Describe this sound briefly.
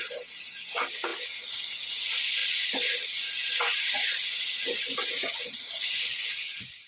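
Rice vermicelli with carrot and wood ear mushroom sizzling in a non-stick wok as it is stirred and tossed with a spatula, with short soft scrapes of the spatula.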